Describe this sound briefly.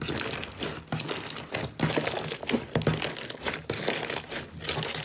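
Blue slime with white fluffy bits being squeezed and kneaded by hand, giving a dense, continuous crackling and crinkling.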